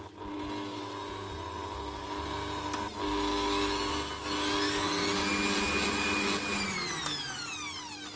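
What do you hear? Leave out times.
Bosch stand mixer switched on with a click, its motor running and its beater turning through stiff butter-and-sugar cookie dough.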